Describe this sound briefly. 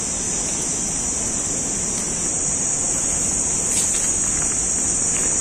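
Insects shrilling steadily in one unbroken high-pitched drone.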